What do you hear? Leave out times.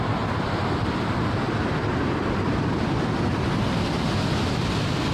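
Steady rush of water pouring over a small dam spillway.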